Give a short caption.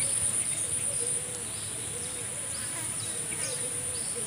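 Insects in a rice field.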